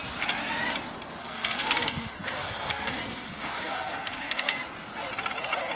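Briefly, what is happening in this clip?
72-volt electric pit bike's motor whining, its pitch rising and falling in short surges as the rider throttles on and off over the dirt track.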